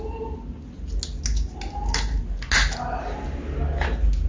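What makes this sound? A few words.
wristwatch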